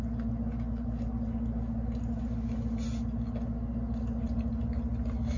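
Soft chewing of a bite of sushi roll, with a few faint mouth clicks, over a steady low hum.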